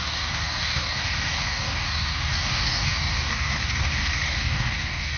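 Chevrolet 350 small-block V8 in a custom trike idling steadily, heard near its chrome exhaust pipe.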